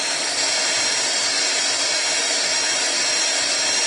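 Heat gun running steadily, blowing hot air: an even rush of air with a steady high whine on top.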